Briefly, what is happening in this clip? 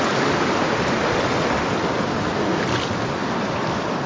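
River water rushing steadily.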